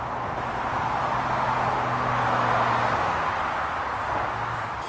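A car driving past: tyre and engine noise swells to a peak about two and a half seconds in, with a low engine hum under it, then fades away.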